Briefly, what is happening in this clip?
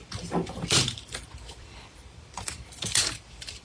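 Irregular typing and clicking on a computer keyboard.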